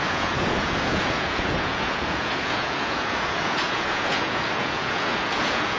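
Hail and heavy rain pelting a street and pavement: a loud, steady hiss of many small impacts, with scattered sharper hits.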